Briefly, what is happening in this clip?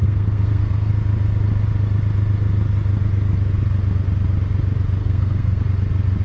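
Honda Rebel 500 motorcycle's parallel-twin engine running steadily at low speed while riding, a constant low hum.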